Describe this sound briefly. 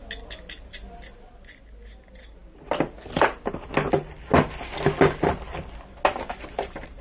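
Clear plastic wrappers crinkling and tearing as hand tools are unwrapped, mixed with sharp clicks and clacks of the tools against a hard plastic tool case. It comes in irregular bursts with a couple of short quiet pauses.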